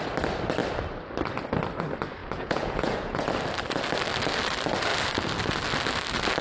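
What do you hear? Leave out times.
Many fireworks and firecrackers going off at once across a town, a dense, continuous crackle of overlapping bangs and pops.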